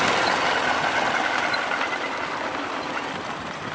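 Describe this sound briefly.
Motorcycle riding along a loose gravel track: the engine running under a dense rush of wind and tyre noise on the stones, growing gradually quieter through the stretch.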